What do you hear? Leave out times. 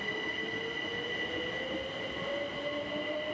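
Electric multiple-unit train accelerating.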